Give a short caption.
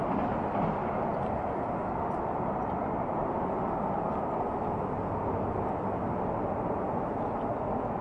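A steady rushing noise that holds even throughout, with no distinct knocks or calls standing out.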